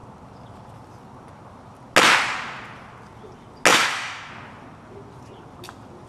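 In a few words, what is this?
pistol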